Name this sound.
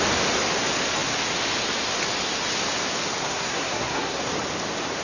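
underwater surf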